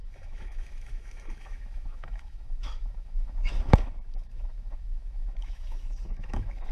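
Scattered knocks and rustling over a steady low rumble, the loudest a single sharp knock about three and a half seconds in.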